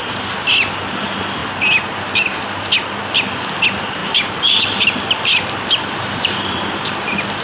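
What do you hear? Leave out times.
Budgerigar chirping.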